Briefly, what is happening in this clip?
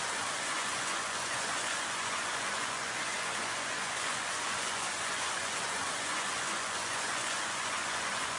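Heavy hail pelting down, a loud, dense, steady clatter of hailstones striking the ground and surfaces.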